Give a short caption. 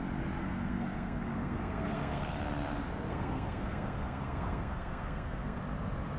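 Road traffic heard from a moving bicycle: motor vehicles running alongside on the highway over a steady rush of road noise.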